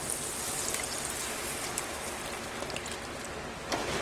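Heavy cream poured from a carton into a cast iron Dutch oven of boiled potatoes, a faint steady trickle.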